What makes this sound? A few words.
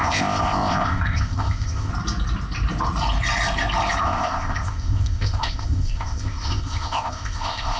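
pouring liquid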